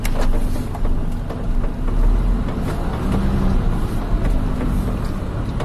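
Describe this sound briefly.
Steady low engine rumble.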